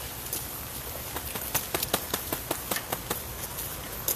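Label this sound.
clicks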